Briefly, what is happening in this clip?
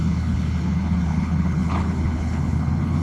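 Tata Hitachi 220 excavator's diesel engine running steadily under working load.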